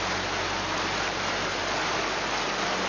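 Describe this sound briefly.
Mountain stream rushing and splashing over rocks.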